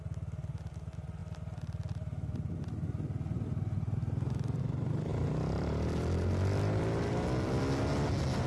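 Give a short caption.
Honda XRM125 Fi's single-cylinder four-stroke engine, breathing through an Organsport power pipe exhaust, pulling hard from a standstill up to top speed, its pitch rising through the gears.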